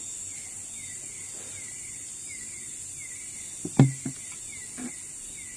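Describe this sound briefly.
Night insect chorus.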